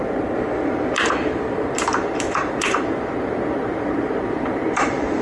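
Keys of a Havit HV-KB378L mechanical keyboard clicking as they are pressed one at a time to change the backlight colour: a click at the start, a quick run of about seven between one and two and a half seconds in, and one more about four and a half seconds in, over faint hiss.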